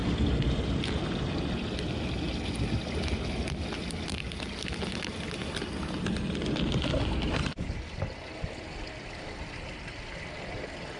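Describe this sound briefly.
Plastic bait package crinkling and crackling in hands over a low rumble.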